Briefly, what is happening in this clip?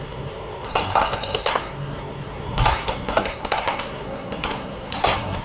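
Computer keyboard typing: irregular runs of quick key clicks.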